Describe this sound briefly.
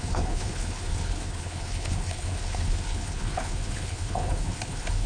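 Stuffed wheat-flour flatbreads shallow-frying in oil in a nonstick pan, with a steady soft sizzle and crackle. A few short clicks of a metal spatula against the pan break in as the breads are turned.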